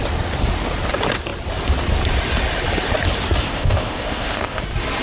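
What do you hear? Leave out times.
Steady wind-like noise on the microphone, with a few separate dull thumps of footsteps on sheet-metal roof panels.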